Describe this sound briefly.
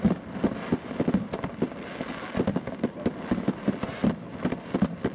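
Professional aerial firework display, shells bursting in rapid succession.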